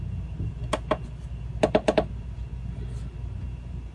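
Keypad buttons on an XSY-AT1 inverter being pressed to set a parameter value: two short clicks about a second in, then a quick run of about four clicks about two seconds in. A low steady hum runs underneath.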